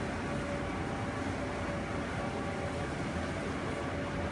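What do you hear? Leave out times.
Wood sawdust pellet production line running: pellet mills and conveyors give a loud, steady machine noise with a steady mid-pitched hum through it.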